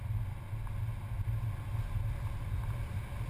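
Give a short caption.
Mercedes-Benz C280's engine running hard at track speed, heard inside the cabin over a heavy rumble of road and wind noise.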